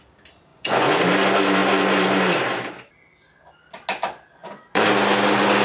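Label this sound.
mixer grinder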